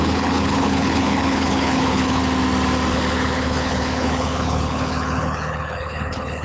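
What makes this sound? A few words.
tractor engine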